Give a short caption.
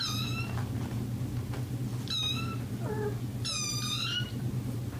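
Four-week-old kittens mewing: several thin, high-pitched mews.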